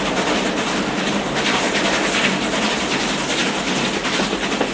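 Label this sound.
steam train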